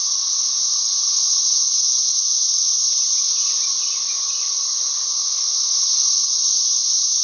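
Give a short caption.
A loud chorus of cicadas: a steady, unbroken high-pitched drone that swells and eases slightly.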